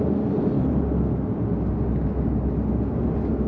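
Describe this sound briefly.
Cabin noise of a Bombardier Q400 on its landing roll: the turboprops' steady propeller drone over the rumble of the aircraft rolling on the runway.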